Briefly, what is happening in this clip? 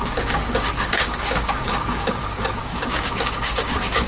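Foam sponge brush rubbing gel stain onto a wooden cuckoo clock case, with a clock ticking steadily.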